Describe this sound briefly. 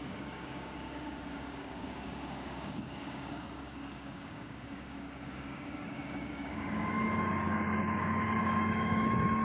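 A single-drum road roller's diesel engine running steadily as it compacts crushed stone.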